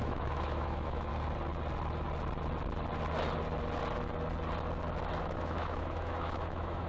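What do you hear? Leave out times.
Engine and road noise of a moving car heard from inside the cabin through a dashcam's microphone: a loud, steady low drone with a faint constant whine above it and occasional light knocks.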